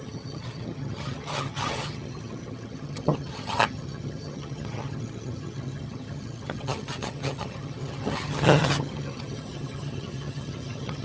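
Flat paintbrush scrubbing paint onto textured canvas: a handful of short scratchy strokes, the loudest near three-quarters through with a low thud, over a steady low hum.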